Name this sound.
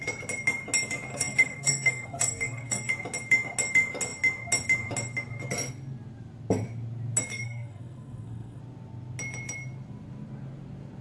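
spoon and glass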